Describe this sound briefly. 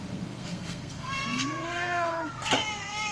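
Hungry domestic cats meowing.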